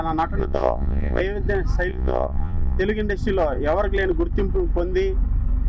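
A man speaking into a handheld microphone, over a steady low rumble.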